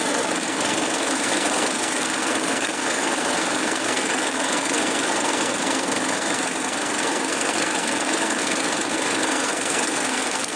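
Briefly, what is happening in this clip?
Murray riding lawn mower's engine running steadily and evenly as the mower drives across the lawn.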